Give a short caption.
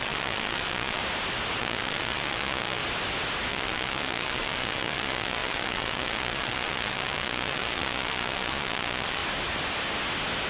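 Steady, loud rush of wind noise on a motorcycle-mounted action camera's microphone at motorway speed, with no engine note standing out.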